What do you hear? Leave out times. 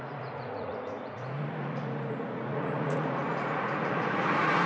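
Cars passing at speed on a race track: engine notes swell to a loud peak and fall in pitch as each car goes by.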